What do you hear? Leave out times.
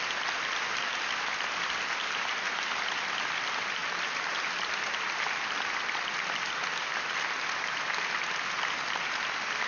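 A large concert-hall audience applauding steadily.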